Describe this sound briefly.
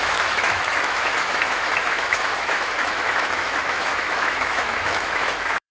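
Audience applauding steadily.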